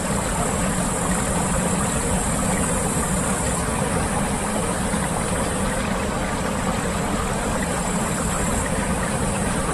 Utena, Lithuania, in the grass
in the summer's grass, near streamlet